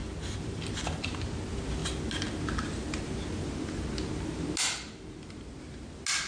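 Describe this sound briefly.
Disassembled SIG P320 pistol parts being handled and fitted together.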